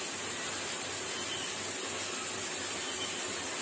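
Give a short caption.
Seed processing plant machinery running: a steady, even rushing noise with a strong high hiss.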